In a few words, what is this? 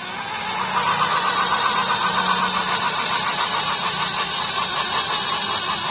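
toy RC car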